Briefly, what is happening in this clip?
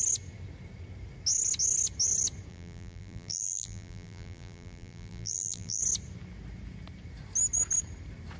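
Female blue-crowned hanging parrot (serindit) calling.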